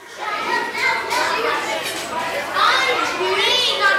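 Several children's voices talking and calling out at once in a loud, steady babble, with one high voice rising and falling near the end.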